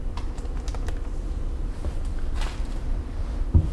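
Scattered light clicks and a short rustle over a steady low rumble, ending with one low thump just before the end.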